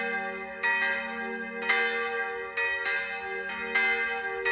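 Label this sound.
church bell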